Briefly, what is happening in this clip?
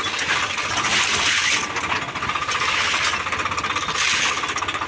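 Diesel tractor engine running steadily as the tractor drives along, heard from the driver's seat, with a clattering beat and a steady whine.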